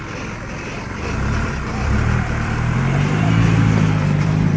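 Light cargo truck's engine running under load as the truck drives past at close range, its steady low hum growing louder from about a second in.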